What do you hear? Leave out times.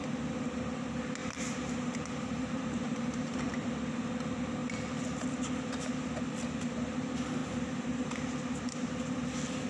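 Steady hum of a running motor-driven machine, with a fast low throb, and scattered light clicks and taps as plastic lids are fitted onto filled plastic jars.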